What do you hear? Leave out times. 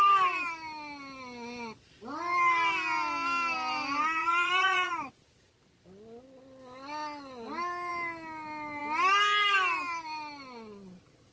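Domestic cats caterwauling in a fighting standoff.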